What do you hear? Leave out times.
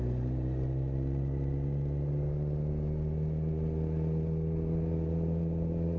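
Motorcycle engine running steadily while riding at low speed.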